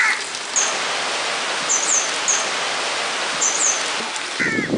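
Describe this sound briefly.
Crows cawing in short repeated calls, with a small bird chirping faintly and high in between.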